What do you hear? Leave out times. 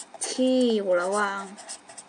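Pen writing on paper in a run of short strokes.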